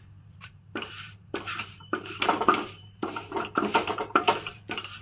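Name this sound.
khakhra press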